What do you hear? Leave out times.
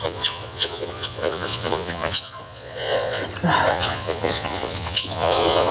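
Close-miked eating from a self-heating hot pot: irregular slurps, chewing and mouth noises as strips and broth are sucked up and chewed.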